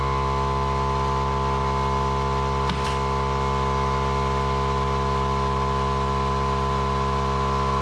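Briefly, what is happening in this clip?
Electric air compressor motor running steadily, keeping the tank charged for a pneumatic brad nailer.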